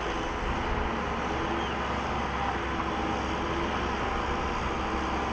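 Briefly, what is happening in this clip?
Diesel engine of heavy earthmoving machinery running steadily under work, a constant drone with a faint high whine above it.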